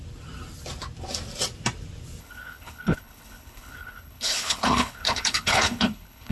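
Handling noise from hands working through hair and picking up styling tools: scattered small clicks and faint rustling, with a louder scratchy rustle for about a second and a half about four and a half seconds in.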